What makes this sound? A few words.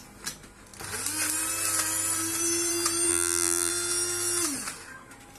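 electric grinder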